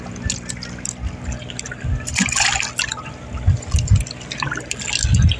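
Water dripping and splashing at the side of a small outrigger boat as a fishing line is hauled in by hand, with a brighter splash about halfway through and a few low thumps.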